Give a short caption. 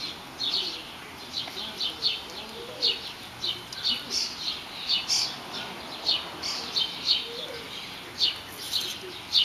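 A small bird chirping over and over.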